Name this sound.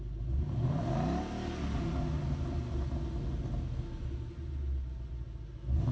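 car engine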